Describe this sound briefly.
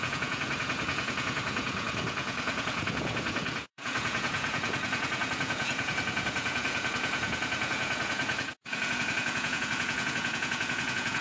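Small farm tractor's diesel engine running steadily under way, with a fast, even chugging.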